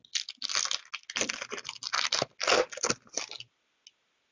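Hockey card retail pack's wrapper being torn open and crinkled by hand: a run of irregular rips and crackles lasting about three and a half seconds.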